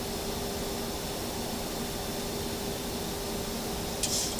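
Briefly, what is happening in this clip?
Steady background noise on a Boeing 737-800 flight deck in flight: an even hiss with a constant low hum.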